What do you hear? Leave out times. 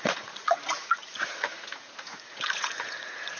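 Kitchen work with water and metal cookware: irregular splashing and dripping mixed with clinks and knocks of pots and utensils.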